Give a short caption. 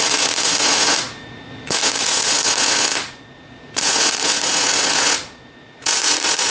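MIG welder arc welding steel in a series of bursts.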